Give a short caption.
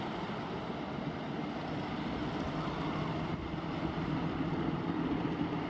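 Wooden roller coaster train running along its track, a steady rumbling roar with rattle that swells and eases as the train moves along the circuit.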